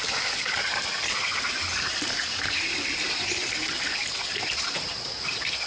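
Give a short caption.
Forest ambience: insects keep up a steady high-pitched drone, with faint trickling water and scattered light knocks and taps.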